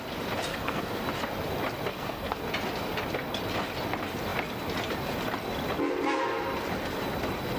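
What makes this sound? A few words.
steam train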